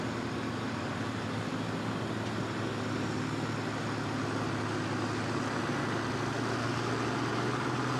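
International Harvester farm tractor's diesel engine running hard under full load while pulling a weight-transfer sled: a loud, steady drone whose pitch holds level, growing a little louder toward the end.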